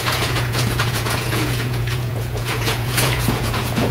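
Five-week-old puppies moving about on a hardwood floor around their food bowls: faint scattered pattering and clicks of paws and kibble, with one sharper click near the end, over a steady low hum.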